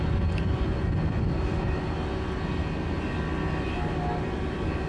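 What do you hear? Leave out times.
An Amtrak GE P42DC diesel-electric locomotive passing at the head of its train, its engine giving a steady drone.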